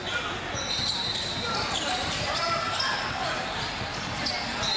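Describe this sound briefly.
Basketball game sound echoing in a large gym: crowd and player voices over a basketball being dribbled and sneakers squeaking on the hardwood court.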